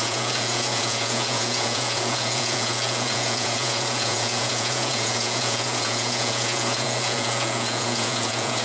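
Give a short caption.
AM Multi 1450 offset press running with no ink or plates, feeding sheets from the feeder through to the delivery: a steady motor hum under a fast, even mechanical clatter.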